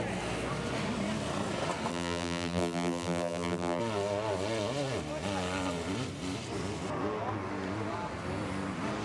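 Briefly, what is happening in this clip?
Motocross sidecar outfits' engines racing hard, the note climbing and dropping again and again with the throttle as they take the hill.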